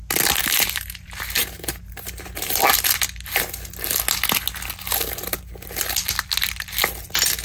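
Hardened plaster shell on a foam squishy ball cracking and crunching under squeezing fingers: many sharp, irregular crackles and snaps as the shell splits and its pieces are peeled off.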